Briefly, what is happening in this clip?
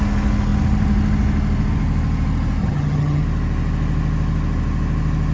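Perkins diesel engine of a Mosa GE 35 PSX super-silenced generator set running steadily at a constant speed.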